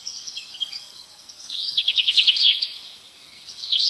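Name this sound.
bird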